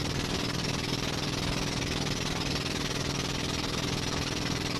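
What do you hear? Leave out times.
A bangka's single-cylinder inboard engine running steadily under way.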